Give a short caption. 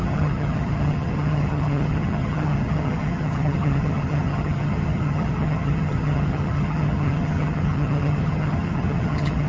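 Steady cabin noise of a jet airliner on descent, heard from inside the cabin at a window seat: an even, low rumble of engines and rushing air that does not change.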